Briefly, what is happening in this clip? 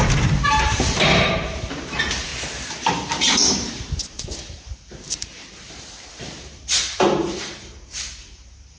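Old ZREMB residential elevator car running in its shaft with a low rumble.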